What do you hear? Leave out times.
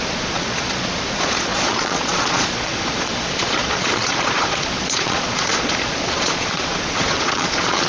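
Plastic poly mailer bag crinkling in irregular bursts as it is handled and cut open with scissors, the blades snipping through the plastic.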